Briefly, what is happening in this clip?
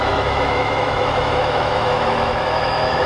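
Motorcycle engine running under way.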